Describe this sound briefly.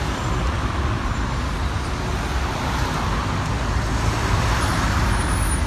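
Road traffic moving through a junction: cars and a double-decker bus driving past, a steady low engine rumble with tyre noise.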